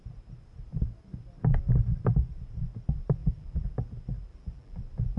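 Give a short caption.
Irregular low thumps and knocks on a kayak as the angler shifts and handles a freshly caught fish.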